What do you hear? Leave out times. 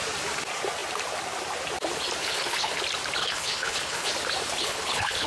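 Shallow rocky stream babbling steadily.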